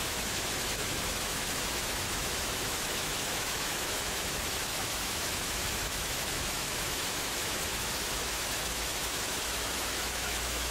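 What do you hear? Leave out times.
Steady medium-intensity rain falling.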